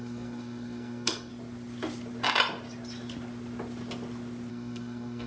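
A few light clicks and knocks as an Alexandrine parakeet shifts and steps along a wooden play-stand perch, the loudest cluster about two and a half seconds in, over a steady low hum.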